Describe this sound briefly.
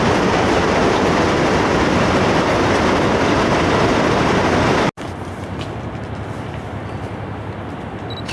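Steady travel noise from inside a moving tour bus, engine and road together.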